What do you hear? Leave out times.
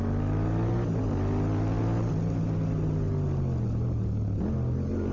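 Yamaha MT-07's parallel-twin engine under way: it revs up and drops back again and again as the rider accelerates through the gears and rolls off.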